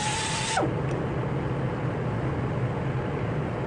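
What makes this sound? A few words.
air grinder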